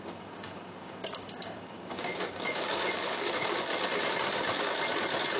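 Sewing machine stitching a trim patch onto cotton fabric: a few separate stitch clicks in the first two seconds, then a steady, fast run of stitching from about two seconds in.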